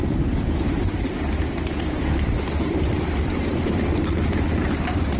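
A 7.5-inch gauge miniature ride-on train running along its track, heard from the passenger cars as a steady low rumble, with a few light clicks near the end.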